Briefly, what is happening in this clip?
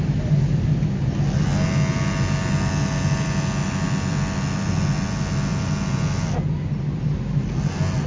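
Juki MO-2400 series industrial overlock (serger) machine stitching and trimming a fabric edge.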